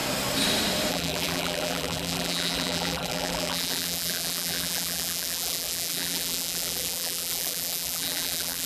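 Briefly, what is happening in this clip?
Two-colour stack-type flexographic printing press running, a steady mechanical rumble.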